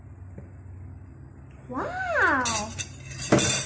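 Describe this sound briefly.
Electric sandwich maker being opened.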